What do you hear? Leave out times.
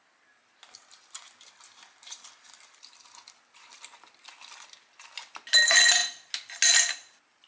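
A pan of soup tteokbokki simmering with a steady bubbling hiss.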